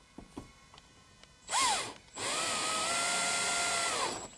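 Cordless drill-driver running on a bolt. A short whir rises and falls, then the drill runs steadily for about two seconds and winds down.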